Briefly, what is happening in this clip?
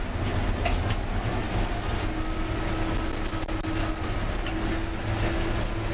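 Bizon Z056 combine harvester heard from inside its cab while cutting: the SW-400 diesel engine running steadily under load with the threshing unit engaged, a constant low rumble with mechanical rattle.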